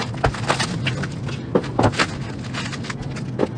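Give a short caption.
Hands unpacking a cardboard box of printed circuit boards: scattered clicks and rustles of cardboard and a bubble-wrap bag.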